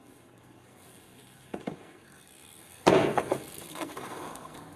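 A BMX bike taking a hard impact, a sharp bang with a quick rattle of several knocks about three seconds in, after two lighter knocks a second earlier. A softer rattling follows as the bike rolls on.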